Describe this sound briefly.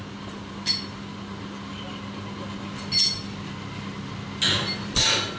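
Sharp metallic clinks and taps at irregular intervals, in small clusters, as a steel rule and hand tools knock against a flat steel strip, over a steady low hum.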